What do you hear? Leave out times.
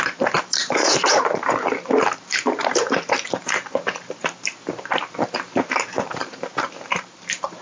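Close-miked chewing and wet mouth sounds of a creamy pasta with shrimp, broccoli and mushrooms.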